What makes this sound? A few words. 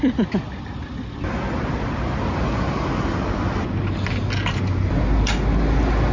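vending machine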